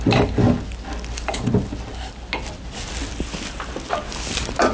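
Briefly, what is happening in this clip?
Scattered metal clicks and clinks of a stainless steel submersible helical pump being reassembled by hand, with a screwdriver working the screws of its intake screen.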